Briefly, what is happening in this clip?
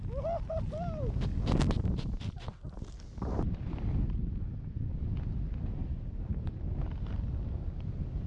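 Snowboard ride recorded on an action camera: wind buffeting the microphone and the board sliding and scraping over snow, with scattered knocks.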